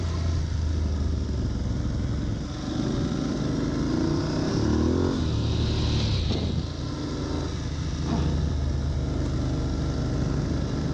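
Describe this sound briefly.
Aprilia Tuareg 660's parallel-twin engine heard from the rider's seat while riding a dirt track, its revs rising and easing off several times as the throttle opens and closes.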